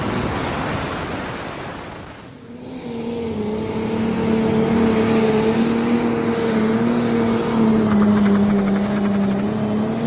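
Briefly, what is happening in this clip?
Competition pulling tractors' engines running at high revs under load as they drag a weight-transfer sled, the pitch wavering with a steady high whine above the engine note.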